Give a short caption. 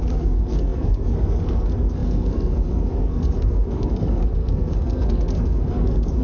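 Toyota GR86 on the move: a steady, deep rumble of its 2.4-litre flat-four engine mixed with road and tyre noise, with faint scattered ticks over it.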